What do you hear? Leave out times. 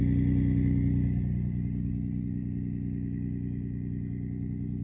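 Ford 3.5L EcoBoost twin-turbo V6 idling, heard at the exhaust tips.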